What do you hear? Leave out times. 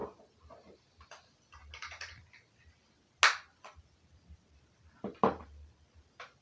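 Scattered light clicks and scrapes of a plastic LED bulb being fitted into its lamp holder by hand.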